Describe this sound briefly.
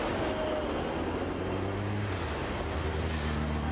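Lockheed Martin F-22 Raptor's twin Pratt & Whitney F119 turbofan engines on landing approach.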